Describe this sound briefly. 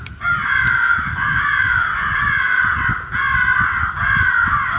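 Crows cawing in a dense, continuous chorus of overlapping calls with no break.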